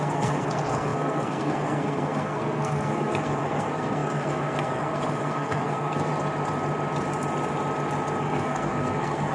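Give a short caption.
Spiral bevel gear cutting machine running as its cutter generates the teeth of a spiral pinion under a flood of cutting oil: a steady machine hum with the hiss and splash of the oil and fine ticking of the cut.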